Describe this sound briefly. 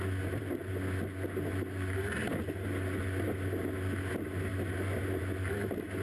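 Racing powerboat's outboard engine running steadily at high speed, under the rush of spray and water off the hull.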